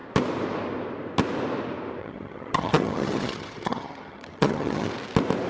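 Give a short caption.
Kimbolton Fireworks Sovereign 150-shot compound barrage firing a steady run of shots.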